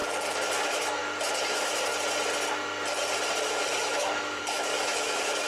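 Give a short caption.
Milling machine spindle running with a steady motor hum.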